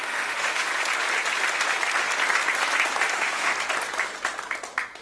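Audience applauding, the clapping thinning to a few last scattered claps near the end.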